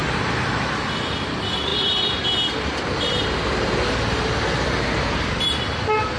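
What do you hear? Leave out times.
Busy road traffic running steadily, with repeated short horn toots from passing vehicles.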